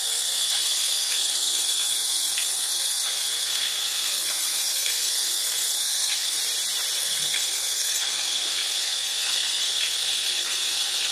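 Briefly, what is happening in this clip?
Large vertical band saw ripping a long wooden beam: a steady, high-pitched hiss.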